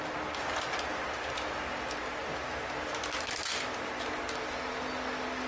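Crinkling and crackling of shiny plastic memory-module packaging being handled, in short spells about a second in and a louder, denser spell between three and four seconds in, over a steady low hum.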